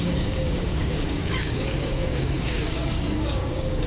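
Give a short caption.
A small knife peeling an onion: short, crisp crackles and scrapes, scattered irregularly, as the blade catches and tears the dry papery skin.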